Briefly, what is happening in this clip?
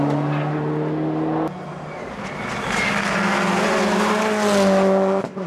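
Rally cars at full throttle flat out on a closed tarmac road, each engine note rising as it revs hard.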